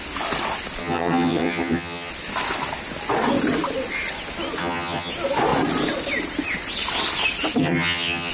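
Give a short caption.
Rainwater being bailed out of a wooden boat by hand.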